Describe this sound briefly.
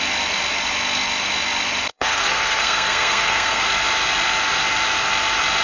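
Electric vacuum pump running steadily with a high whine and hiss, holding vacuum on a resin-infusion bag.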